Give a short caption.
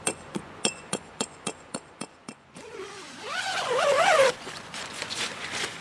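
Tent peg being hammered into hard, dry ground.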